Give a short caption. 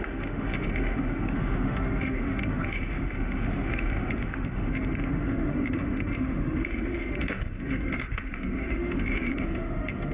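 Electric scooter motor whining steadily while riding, its pitch shifting slightly with speed, over a heavy rumble of wind and tyres on asphalt. A few sharp knocks from bumps in the road.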